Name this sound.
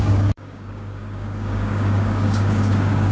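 steam wand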